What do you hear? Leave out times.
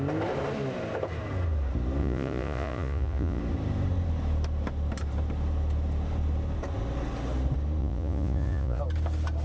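Can-Am Maverick X3's turbocharged three-cylinder engine pulling at a steady speed with small dips in throttle.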